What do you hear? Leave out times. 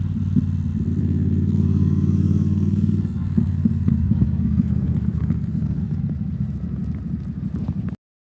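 2021 Triumph Speed Twin 1200's parallel-twin engine running through British Customs Turnout exhaust tips while riding.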